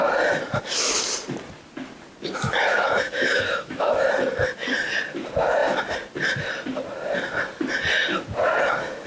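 A woman's hard, rhythmic breathing during jumping jacks: short, quick breaths in an even rhythm of roughly one to two a second.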